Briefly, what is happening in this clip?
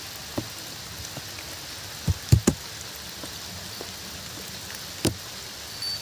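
Steady rain hiss with frequent large drops tapping sharply and irregularly close by.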